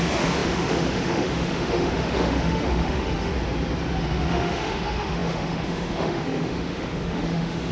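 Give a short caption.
New York City subway train in motion: a steady rumble of wheels on the rails.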